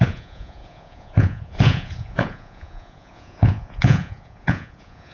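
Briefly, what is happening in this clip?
Football being kicked against a house wall and caught, again and again: a string of sharp thuds, often in close pairs or threes, as foot, wall and hands strike the ball.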